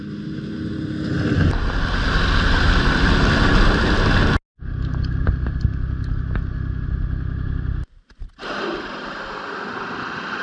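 A motor vehicle's engine running, its pitch rising slightly at first, then running louder. It is heard in several short segments broken off by abrupt cuts.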